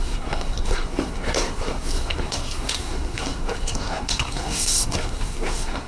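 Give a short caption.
Close-up mukbang eating sounds: two people chewing and lip-smacking on rice and fried chicken gizzard eaten by hand, with many small irregular clicks.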